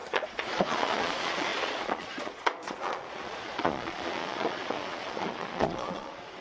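Plywood box with metal-edged corners being slid across the ribbed floor of a pickup bed: a long scraping rush with several knocks and clunks as it is set down and pushed in.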